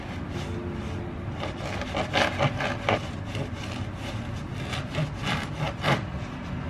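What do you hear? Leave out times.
A knife sawing through the crusty crust of a ciabatta loaf on a wooden cutting board: quick back-and-forth rasping strokes with the crust crackling, in three spells.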